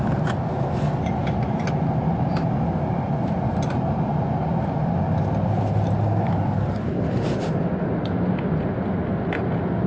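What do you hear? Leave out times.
Isuzu Turquoise midibus's diesel engine idling steadily while the bus stands still.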